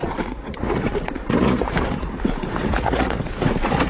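Irregular knocks and clatter as a dirt bike is paddled slowly over rock, boots and tyres striking the stone, over a steady low rumble.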